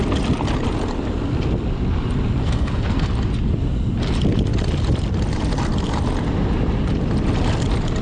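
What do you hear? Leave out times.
Mountain bike descending a dry, loose gravel trail at speed: steady wind rush on the action camera's microphone mixed with tyre noise and rattling, with a few brief dips.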